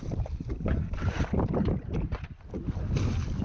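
Wind buffeting the microphone with water slapping and sloshing against the hull of a small open fishing boat on a rough sea.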